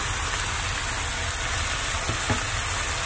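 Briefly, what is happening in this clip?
Cabbage, carrots and liquid sizzling steadily in a wok beneath a pile of rice vermicelli noodles.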